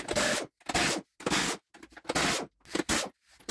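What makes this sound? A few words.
impact wrench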